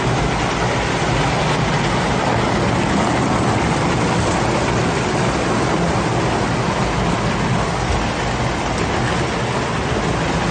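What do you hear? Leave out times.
Several O gauge model trains running at once on three-rail tinplate track: a steady, dense rumble of wheels on the metal rails and electric motors, swelling briefly a few times.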